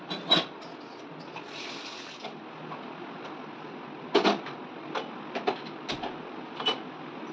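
Steel kitchen utensils and a pressure cooker being handled and set down on a stone counter and gas stove: sharp metal clanks and knocks, a few near the start and a cluster in the second half, over a steady low hiss.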